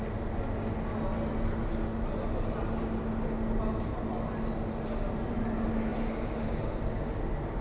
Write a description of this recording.
Walking in underground passage, From the square in front of the station to the area behind the station, Zoom H4n+ Soundman OKM II